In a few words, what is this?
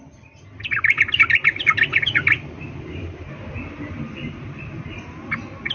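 bulbul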